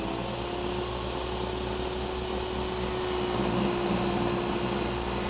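Table saw running at a steady pitch while a block of hard wood is fed slowly into the circular blade and cut to length.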